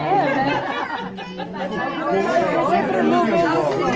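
Several people talking at once around a table: lively group chatter with overlapping voices.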